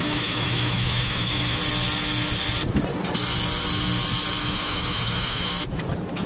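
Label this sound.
TIG welder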